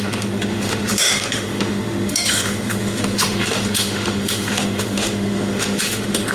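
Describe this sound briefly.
Metal spoon clinking and scraping against a ceramic bowl in many short sharp clicks, with chewing and biting of boneless chicken feet in chili oil, over a steady low hum.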